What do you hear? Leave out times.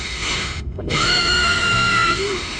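Corded electric drill boring a test hole through the fiberglass skin into the wooden core of a boat rudder, to check the core for water damage. It makes two runs.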